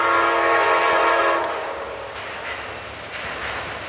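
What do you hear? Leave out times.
Amtrak GE Genesis P42 diesel locomotive's air horn sounding for a grade crossing as the train approaches.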